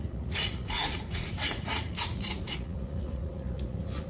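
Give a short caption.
Quick runs of small plastic clicks and scraping as an LED bulb's metal screw base is twisted in and out of a plastic screw-in lamp socket, in several bursts.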